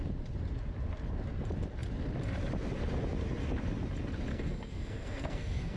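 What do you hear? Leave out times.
Steady wind buffeting the microphone of a mountain biker's camera while riding, with scattered clicks and rattles.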